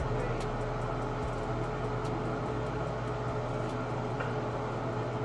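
Steady hum and hiss of room background noise, with a constant mid-pitched tone over a low hum.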